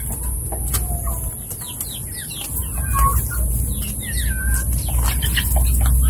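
A small flock of Rhode Island Red and Black Australorp chickens clucking softly and giving many short, high chirping calls. A low rumble builds under them near the end.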